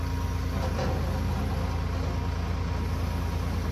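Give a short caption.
New Holland skid steer's diesel engine running steadily, heard from the operator's seat.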